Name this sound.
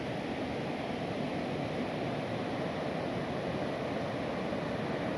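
river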